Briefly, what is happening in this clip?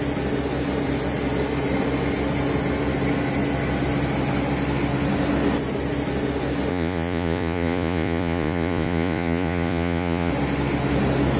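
Steady drone of running machinery, with a few constant hum tones over a low rumble.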